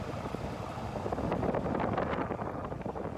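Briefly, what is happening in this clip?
Golf cart driving along a road: steady rumble of the cart's running and its tyres on the pavement.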